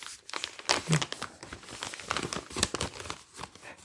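Plastic packaging of a cross-stitch kit crinkling and rustling as it is handled and pulled from its bag, with irregular small crackles throughout.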